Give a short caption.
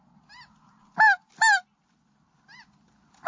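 Goose honking.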